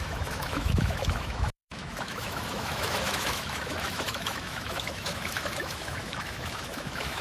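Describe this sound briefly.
Wet mud and clumps of marine worm tubes being pulled up by gloved hands, squelching, over a steady watery hiss with irregular low rumbles.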